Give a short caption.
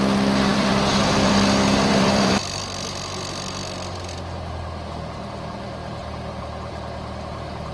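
Piper PA-28 Cherokee's piston engine and propeller heard from inside the cabin.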